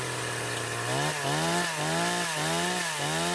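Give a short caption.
Radley 50cc two-stroke chainsaw starting after sitting unused for about a month: two short bursts.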